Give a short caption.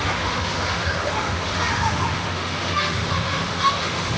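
Diesel engines of big four-wheel-drive farm tractors and a pickup truck rumbling slowly past, under the constant chatter of a crowd of children.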